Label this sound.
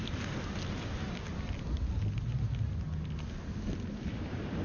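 wind noise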